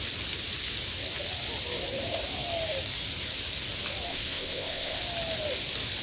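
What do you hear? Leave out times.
Birds calling in a mango orchard.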